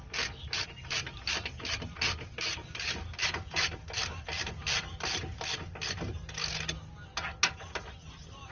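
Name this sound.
ratchet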